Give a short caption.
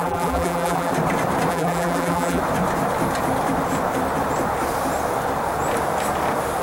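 Steady outdoor background noise with scattered small clicks and taps from hands starting a screw in a pickup's tailgate handle.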